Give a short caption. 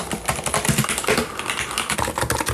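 Fast typing on a Hansung GK993B Sky mechanical keyboard with silent red switches.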